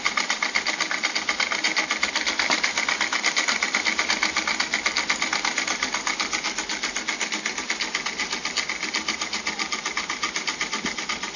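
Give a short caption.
Small single-acting rotary-valve model steam engine running fast, with a rapid, even beat.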